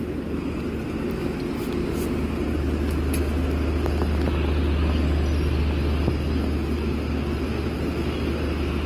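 Diesel engine of a stationary passenger train idling with a steady low hum that grows a little louder about two seconds in.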